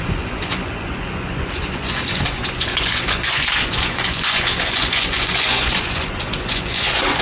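Foil trading-card pack wrapper crinkling and tearing open by hand, starting about one and a half seconds in, with sharper rips around three and a half, four and a half and seven seconds in.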